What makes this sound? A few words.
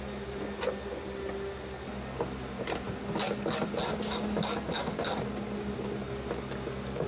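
ratchet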